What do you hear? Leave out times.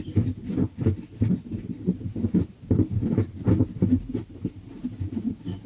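Small parts and tools being handled on a workbench: irregular clicks, taps and rustles in spells, with short pauses between.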